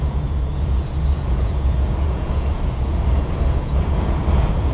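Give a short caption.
Steady low rumble and hiss heard inside the closed bubble hood of a Doppelmayr chairlift chair riding up the line.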